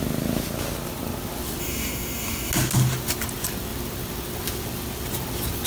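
Near-quiet room with a few light taps and clicks, the loudest about two and a half seconds in, from a Bengal kitten pawing at a laptop.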